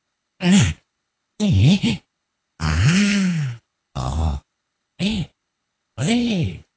Small Smurf Noises
You roamed a forest and suddenly meet a little man who likes to make random noises. A classic, right?
little, pitch, rpg, small, smurf, voice